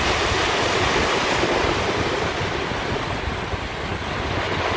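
Small waves breaking and washing up a sandy beach: a steady hiss of surf, with wind rumbling on the microphone.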